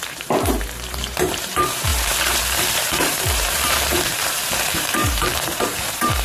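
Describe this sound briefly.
Tempering of curry leaves, green chillies, ginger, cashews, pepper and cumin sizzling in hot ghee and oil in a steel pan while it is stirred.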